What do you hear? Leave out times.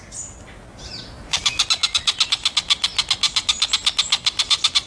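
Oriental dollarbird chattering.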